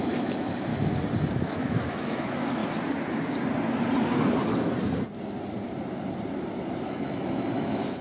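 City street traffic with vehicles passing close by. The noise drops suddenly about five seconds in, and again near the end.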